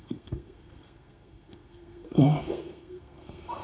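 Marker pen writing on a whiteboard in faint, short strokes, with two light taps in the first second. About halfway through comes a brief, louder breathy vocal sound from the writer.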